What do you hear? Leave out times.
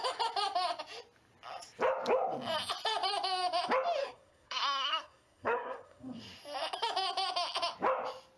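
A baby laughing hard in long fits, with a golden retriever barking now and then between them.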